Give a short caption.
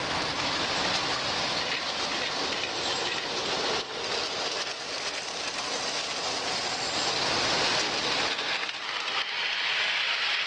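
O scale two-rail model electric interurban cars running on the layout's track: a steady rolling rush of metal wheels on metal rail.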